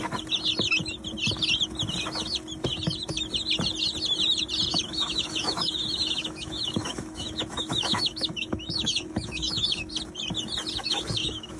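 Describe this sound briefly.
A brood of 19-day-old chicks (Polish, Chabo, Ameraucana, Salmon Faverolles and Brahma) peeping continuously in many overlapping high cheeps. Scattered light clicks of beaks pecking at grain and the feed dish come through over a steady low hum.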